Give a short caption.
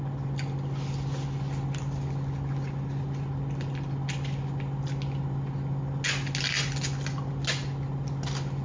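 Eating and food-packaging sounds.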